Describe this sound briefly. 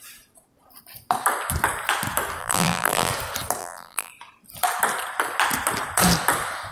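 Table tennis rally, close-to-the-table topspins: the ball clicks off the rackets and bounces on the table in quick succession. The runs of hits stop several times for short breaks.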